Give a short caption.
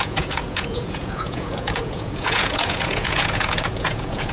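Computer keyboard and mouse clicks, coming in quick clusters with short pauses between them.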